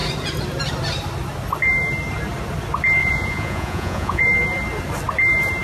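A high, thin beeping note repeated five times at uneven intervals of about one to two seconds. Each note is a short flat tone with a brief lower click just before it, over a low steady rumble of outdoor background noise.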